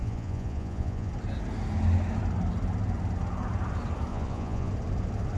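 Road traffic going by: a steady low rumble of cars, swelling as a vehicle passes about one and a half seconds in.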